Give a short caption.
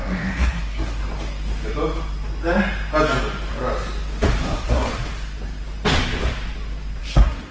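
Indistinct voices talking on and off in a large hall over a steady electrical hum.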